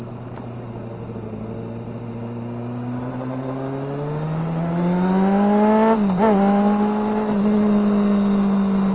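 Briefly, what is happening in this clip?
2007 Kawasaki ZX-6R inline-four engine running through a Yoshimura undertail exhaust under way.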